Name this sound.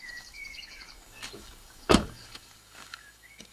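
car door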